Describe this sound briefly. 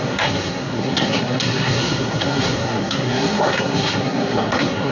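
Egg fried rice with minced pork being stir-fried in a wok: steady sizzling over a low hum, with frequent clicks and scrapes of a metal spatula against the wok.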